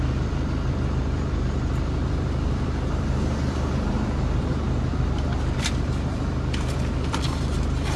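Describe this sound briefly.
Car engine idling while stopped in traffic: a steady low hum, with a few short sharp clicks.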